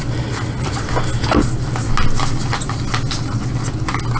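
A stack of chrome baseball cards being flipped through by hand, the stiff cards sliding against each other in soft scattered clicks and rustles, over a low steady hum.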